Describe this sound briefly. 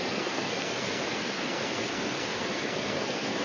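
Rushing river water pouring over rocks in a small cascade, a loud, steady, unbroken hiss.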